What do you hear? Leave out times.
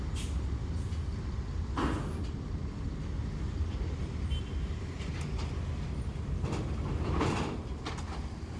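Mercedes-Benz OH 1626 coach's rear-mounted diesel engine running with a steady low rumble as the bus drives slowly past and away.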